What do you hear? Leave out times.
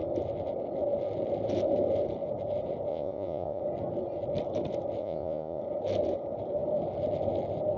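Steady rolling noise of a ride over an asphalt path, with a constant hum and scattered small clicks and rattles, heard through an action camera's case.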